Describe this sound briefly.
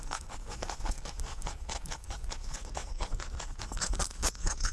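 Rabbit chewing raw carrot close to a microphone: fast, crisp crunching.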